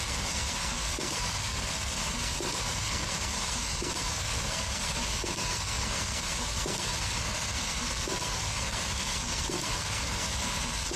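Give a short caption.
Mutton curry boiling in an iron kadai over a fire, a steady bubbling hiss.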